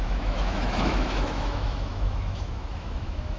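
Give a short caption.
Road traffic passing close by: cars and a truck drive past over a steady low rumble.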